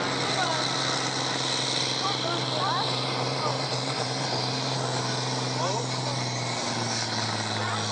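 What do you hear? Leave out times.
Farm tractor's diesel engine under full load, pulling a weight-transfer sled and running steadily at high revs.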